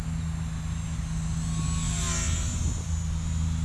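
Eachine P-51 Mustang micro RC plane's small electric motor and propeller whining during a fast, low pass, the pitch falling as it goes by about two seconds in. A steady low rumble runs underneath.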